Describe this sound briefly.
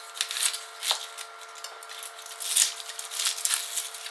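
Kitchen knife cutting onion and potatoes on a cutting board: a stretch of dense crackly cutting and handling.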